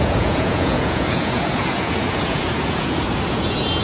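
Fast white-water rapids of the Parvati River rushing over rocks below a bridge: a loud, steady rush of water.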